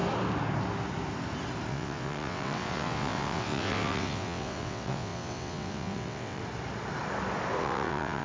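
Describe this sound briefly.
Caterpillar 320D excavator's six-cylinder C6.4 diesel engine running steadily, as road traffic and motorbikes swish past several times.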